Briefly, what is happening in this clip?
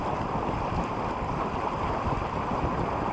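Steady wind buffeting the microphone, mixed with water rushing along the hull of a small sailing yacht under way.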